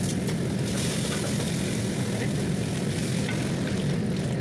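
Tomato-based chicken stew sizzling in a pot and being stirred with a wooden spatula, over a steady low rumble.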